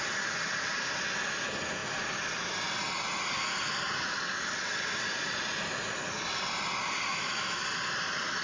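Gas torch flame burning with a steady hiss as it heats a rear axle housing's bearing bore, expanding the housing so a chilled wheel bearing will drop in.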